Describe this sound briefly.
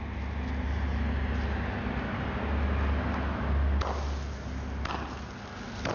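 Fireworks being set off: a steady hiss as a firework fires from a ground rack.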